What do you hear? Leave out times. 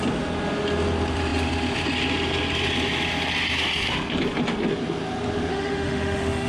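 Takeuchi TB260 mini excavator's diesel engine running with a steady hydraulic whine. The engine note rises and falls with load several times as it works.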